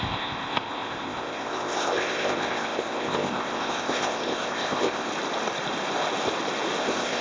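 Whitewater river rapids rushing steadily, a dense constant noise of water that grows a little louder about one and a half seconds in.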